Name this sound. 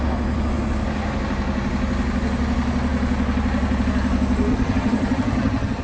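bus engine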